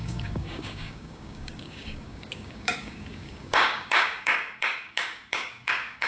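One person clapping their hands at a steady pace, about three claps a second, starting about three and a half seconds in.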